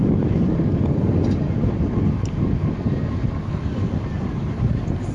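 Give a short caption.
Wind buffeting the microphone aboard a boat: a steady low rumble, with the boat's engine and water noise blended underneath.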